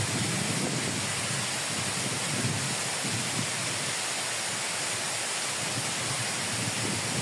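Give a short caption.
Water pouring over a masonry dam's overflowing spillway into the reservoir below: a loud, steady rush that swells in the low end now and then.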